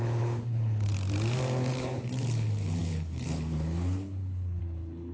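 Demolition derby vehicle's engine revved up and down several times, loud; about four seconds in it settles back to a lower, steady run.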